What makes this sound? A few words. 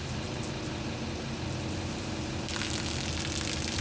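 hose water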